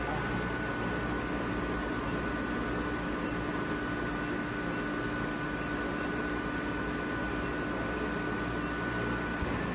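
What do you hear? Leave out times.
Campbell Hausfeld 10 hp rotary screw air compressor running steadily: a low motor-and-fan hum with a few thin steady whining tones.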